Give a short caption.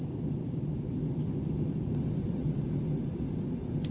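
Jet airliner cabin noise heard from a window seat: a steady, low drone of the engines and the airflow over the fuselage.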